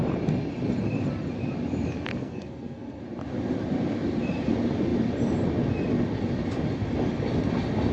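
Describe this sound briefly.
Passenger train running, heard from aboard: a steady rumble of wheels on the rails with scattered clicks over rail joints and a few faint, short wheel squeals.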